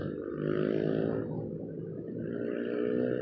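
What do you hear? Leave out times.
Road traffic.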